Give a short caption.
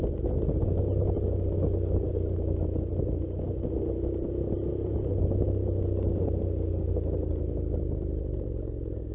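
Honda NC700 motorcycle's parallel-twin engine running at low revs.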